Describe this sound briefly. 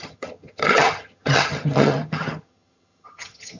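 Hockey card pack wrappers being torn open and crinkled, in several bursts of rustling.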